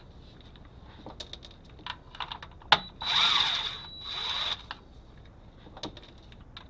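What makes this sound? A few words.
impact wrench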